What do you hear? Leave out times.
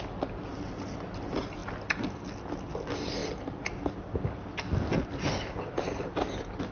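Close-miked eating of rice and pork by hand: chewing with many small wet mouth clicks and smacks, and a few longer, louder stretches of chewing.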